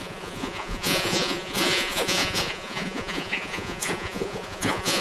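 Rustling and light scraping of a cardboard takeout box as hands pick a piece of food out of it, with a few short louder rustles.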